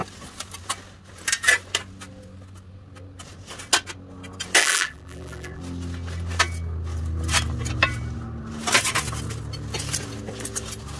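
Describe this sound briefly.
Sheet-steel panel being bent by hand over a steel pipe: scattered metallic clanks and ticks as the sheet and gloves shift on the pipe.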